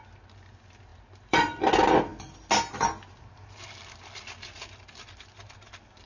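Stainless steel mixing bowl clattering: two loud clanks of metal on metal about a second apart, as the bowl is knocked against the pot and set down, with the kitchen scissors in it.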